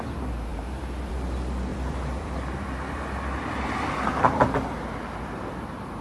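Steady low traffic rumble that swells about three and a half to four and a half seconds in as a vehicle passes, with a few sharp clicks at the peak.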